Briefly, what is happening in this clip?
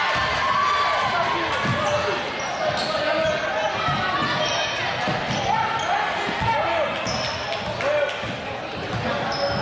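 Basketball game sounds in a large gym: a ball bouncing on the hardwood court and short high sneaker squeaks, under constant crowd and player voices.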